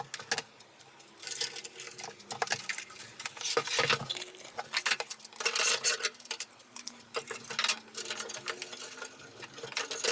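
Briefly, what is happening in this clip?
Irregular clicks, taps and rattles of PC case fans being screwed in with a screwdriver and fitted by hand into a metal computer case.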